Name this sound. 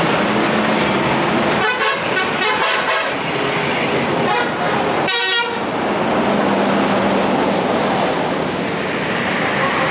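traffic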